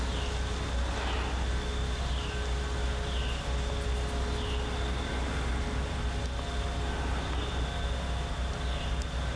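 Outdoor ambience: a steady low rumble with a faint, steady high hum, and a short high chirp that falls in pitch, repeated about once a second.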